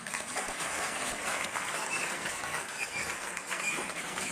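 An audience of students clapping: dense, steady applause that comes in all at once.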